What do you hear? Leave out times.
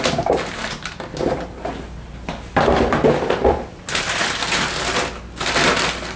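Clear anti-static plastic bag crinkling and rustling in irregular bursts as the motherboard is handled, pulled from its cardboard box and slid out of the bag.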